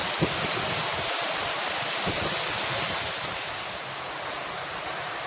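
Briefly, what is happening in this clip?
Narrow cascade waterfall rushing steadily down rocks, a dense, even water noise.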